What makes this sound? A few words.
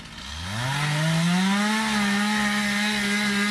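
chainsaw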